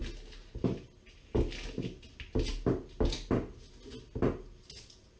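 Kitchen knife cutting through dried chillies on a wooden chopping board: about ten sharp, irregular knocks of the blade on the wood.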